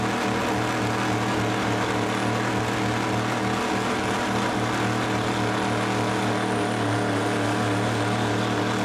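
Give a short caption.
An old military-style pickup truck's engine is held at high revs during a burnout, its rear tyres spinning and smoking.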